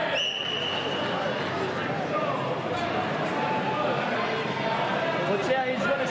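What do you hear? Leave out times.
Many overlapping voices of spectators and coaches chattering in a large hall.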